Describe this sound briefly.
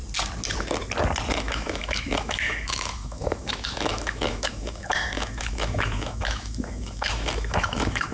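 Close-miked biting and chewing of a chocolate-coated ice cream bar, the chocolate shell crunching in many short, irregular cracks.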